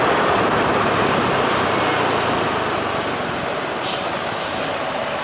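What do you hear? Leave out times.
Heavy road vehicles running, with a steady engine and road noise throughout.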